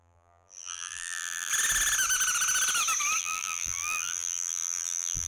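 Field recording of an apical flycatcher calling, starting about a second in: a run of wavering, rippling notes, strongest in the first half, over a steady high-pitched insect drone.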